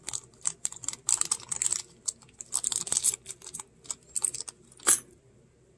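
A small clear plastic bag crinkling and crackling in the fingers as silver coins are worked out of it, with light clicks of the coins against each other and one sharp loud click about five seconds in.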